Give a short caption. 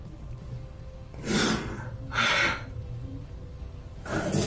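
A distressed woman breathing heavily: two long breaths in and out.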